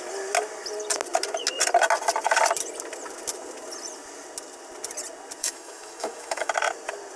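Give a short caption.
Light clicks, taps and rattles of screws and small sump parts being handled while a fuel sump is fitted to a plastic fuel tank.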